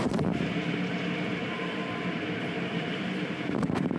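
Automatic car wash's rotating cloth brushes scrubbing against the car's side window and body, heard from inside the car: a loud, steady rush with a low mechanical hum, and heavy thuds as the brush strips slap the glass near the start and near the end.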